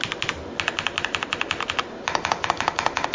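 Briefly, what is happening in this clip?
Typing on a KZZI K75 Pro gasket-mounted mechanical keyboard with pre-lubed Moment linear switches and double-shot PBT keycaps: runs of fast keystrokes with brief pauses between them. The lubed stabilizers give no ticks or rattles.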